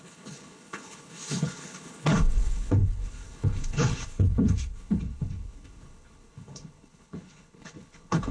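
Wooden knocks and thumps as lengths of lumber are picked up, moved and bumped about, an irregular run of strikes loudest about two and a half to four and a half seconds in.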